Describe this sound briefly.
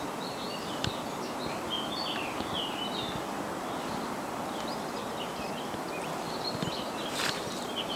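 Small birds chirping and twittering faintly over a steady outdoor hiss, with a few sharp clicks scattered through.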